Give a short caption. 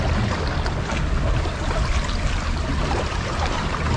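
Wind buffeting the microphone as a steady low rumble.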